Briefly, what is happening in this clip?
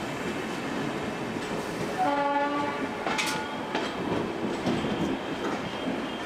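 Passenger train running along a station platform as it pulls in, its wheels clicking now and then over rail joints.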